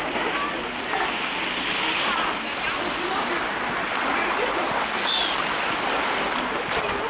Zarasai, Lithuania, on a beach
evening on a beach in Zarasas lake. sennheiser ambeo smart headset recording